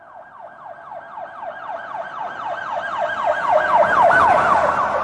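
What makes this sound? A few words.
police siren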